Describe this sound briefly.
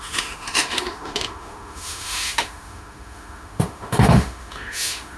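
Old metal cylinder head gasket being peeled off the engine block deck and handled: a series of short scrapes and metallic clicks.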